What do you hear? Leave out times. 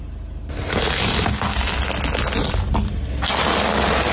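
A car tyre slowly rolling over and crushing a run of objects on asphalt, heard as several separate spells of crackling and crunching with quieter gaps between them.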